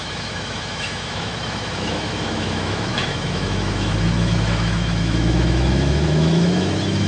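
Heavy tanker truck's diesel engine pulling away and accelerating: its note climbs and grows louder, then falls off sharply near the end.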